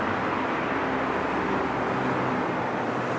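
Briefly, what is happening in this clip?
Suzuki Every van's K6A 660cc three-cylinder DOHC engine running steadily.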